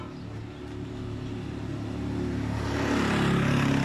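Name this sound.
motor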